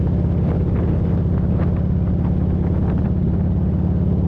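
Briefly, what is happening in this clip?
Motorcycle engine running steadily at an even cruising speed, a constant low drone with a hiss of wind and road noise over it.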